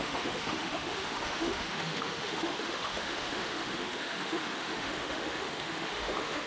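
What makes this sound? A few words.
stream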